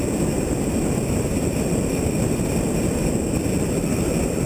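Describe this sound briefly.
Loud, steady wind and road rumble on a camera mounted on the hood of a BMW M3 convertible driving an autocross run, with the car's engine mixed in underneath.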